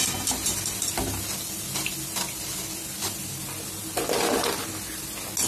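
Vegetable Manchurian balls deep-frying in hot oil in a steel kadhai, a steady sizzle, with a few light metal clinks of a wire strainer against the pan in the first second. About four seconds in the sizzle briefly swells louder as a fresh batch of raw balls slides from a plate into the oil.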